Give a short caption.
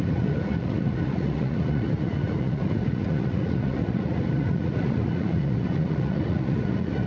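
Steady jet engine and airflow noise inside an airliner cabin, heard from a window seat over the wing.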